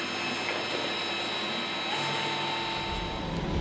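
Steady room tone: a faint electrical hum with thin high whines from the studio's equipment. A second steady tone joins about halfway, and a low rumble comes in near the end.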